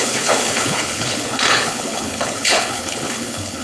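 Onion masala with green peas, mint and coriander sizzling as it fries in oil and ghee in a stainless steel pot, stirred with a metal spatula that scrapes the pot several times.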